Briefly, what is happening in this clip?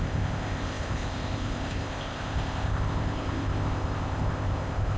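Road traffic on a city street: cars, a bus and motorbikes running past with a steady low engine rumble.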